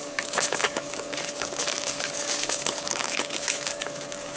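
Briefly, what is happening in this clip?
A sheet of colour paper being handled and folded by hand, with frequent, irregular crisp rustles and crinkles as creases are pressed in.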